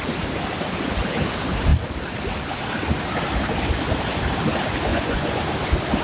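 Silt-laden glacial meltwater river rushing over boulders in rapids, a steady loud roar of water. Wind buffets the microphone with irregular low rumbles underneath.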